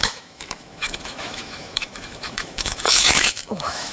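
A stiff, dry paintbrush scratching over a stencil in short strokes, with a few light clicks and a louder scrape about three seconds in. The bristles are crunchy, stiffened with old paint or glue.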